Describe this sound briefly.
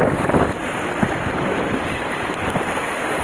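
Sea surf washing and churning against a rocky shore, with wind buffeting the microphone.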